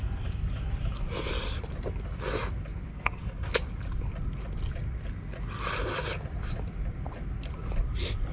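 A man eating instant noodles: three short slurps and chewing, with one sharp click about three and a half seconds in.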